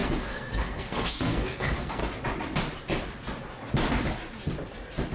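Boxing sparring: gloved punches smacking on gloves, headgear and body, with feet scuffing on the ring floor, in irregular sharp knocks a few times a second.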